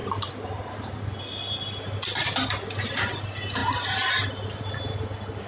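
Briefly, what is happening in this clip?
A steel slotted spoon clinking and scraping in a steel pot, with water splashing and dripping, as parboiled potato slices are scooped out of hot water and slid into a bowl of cold water several times.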